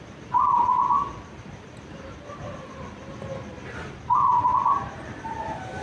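Zebra dove (perkutut) cooing: two loud phrases about four seconds apart, each a quick run of pulsed notes lasting under a second. Fainter cooing from other doves sounds between and after them.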